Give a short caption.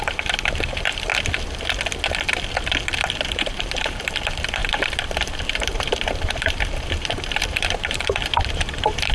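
Underwater crackle: a dense, irregular patter of small clicks.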